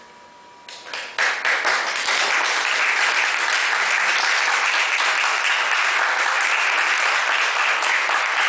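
Audience applauding: the clapping starts about half a second in, swells quickly to a dense, even patter of many hands, and cuts off suddenly near the end.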